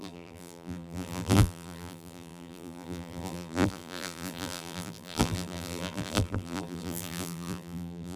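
A cardboard shipping box being opened and its packaging handled: rustling and crinkling, broken by four sharp snaps or knocks spread through.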